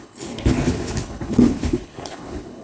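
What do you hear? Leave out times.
Cardboard box being opened by hand and its contents handled: irregular rustling and scraping with small knocks.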